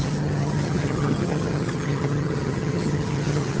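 A car engine and road noise heard from inside the cabin while driving, a steady low drone.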